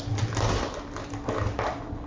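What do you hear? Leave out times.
Plastic and foil trading-card pack wrappers crinkling and tearing open, with cards being handled. The sound is a steady run of short sharp crackles.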